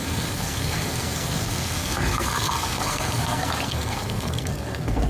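Warm milk poured into a pan of hot, simmering gravy, a liquid trickle and splash. It runs over the gravy's steady sizzle as it is stirred with a wooden spoon.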